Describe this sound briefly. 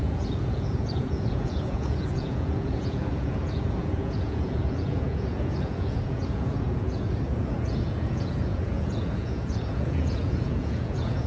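Open-air crowd ambience: a steady low rumble and faint murmur of voices, with many short, high bird chirps scattered throughout.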